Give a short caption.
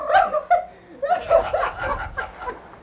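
A man's loud, high-pitched wordless vocalizing with laughter.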